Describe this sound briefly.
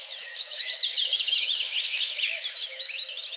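Several songbirds singing at once, overlapping chirps and trills that swell and fade in waves.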